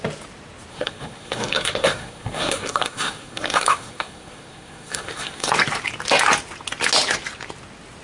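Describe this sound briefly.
Clear slime mixed with pencil lip balm being poked with a fingertip.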